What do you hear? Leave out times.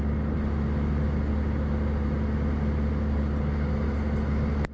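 Airbus A319 cabin noise in flight, heard from a window seat over the wing: a steady jet engine drone and airflow hiss over a constant low hum.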